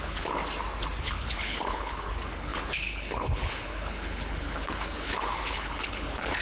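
Tennis ball bounced on a hard court before a serve: a string of short sharp knocks at irregular spacing, over a steady low electrical hum in the broadcast audio.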